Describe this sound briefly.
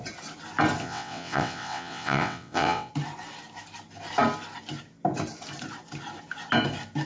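Wooden spoon stirring a thin sugar-and-Worcestershire sauce in a stainless steel saucepan while the sugar dissolves, with irregular knocks and scrapes against the sides of the pot.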